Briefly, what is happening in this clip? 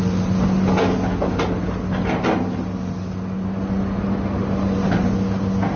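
Hitachi excavator's diesel engine running steadily as the machine swings a loaded bucket, heard from inside the cab.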